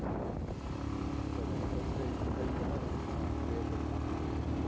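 Motorcycle engine running at a steady cruise, its hum holding an even pitch under a constant rush of wind and road noise.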